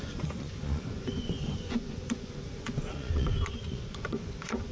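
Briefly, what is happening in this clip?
An open honeybee hive during an inspection: a steady bee hum under wind rumbling on the microphone, with sharp clicks and knocks as the wooden frames are handled. A few short high chirps come and go.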